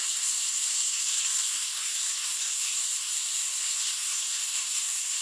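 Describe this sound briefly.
Horizontal band sawmill blade ripping lengthwise through a large log.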